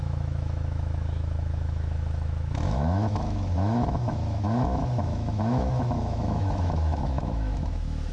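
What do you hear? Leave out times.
2018 VW Golf R's turbocharged 2.0-litre four-cylinder idling through an Armytrix valved cat-back exhaust, heard at the tailpipes. It is blipped in three bursts of several quick revs each, rising and falling, and settles back to idle between them.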